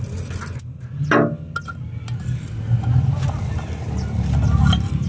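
Hot sword blade quenched in a ceramic jar of liquid to harden it: a ringing clink against the jar about a second in, then a steady sizzling and bubbling that swells near the end.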